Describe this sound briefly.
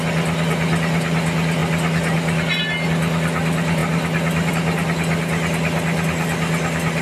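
Large band sawmill running and sawing a big trembesi (rain tree) log lengthwise into boards: a steady low machine hum under the hiss of the blade cutting.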